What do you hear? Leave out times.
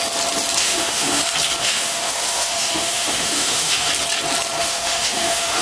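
Vacuum cleaner running steadily with a constant whine, its nozzle crackling and rattling as it sucks up confetti and paper bits from a shaggy rug and carpet.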